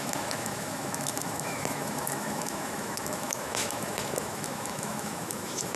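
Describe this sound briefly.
Wood campfire crackling, with frequent irregular sharp pops.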